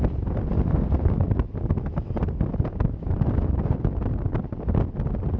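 Wind buffeting the microphone of a camera mounted on the outside of a moving electric multiple unit (EMU) train, over the steady rumble of the train running on the track with frequent sharp knocks from the wheels.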